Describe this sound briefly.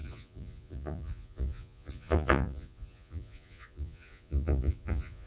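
Dry-erase marker writing on a whiteboard: a run of short, faint, irregular strokes as letters are written.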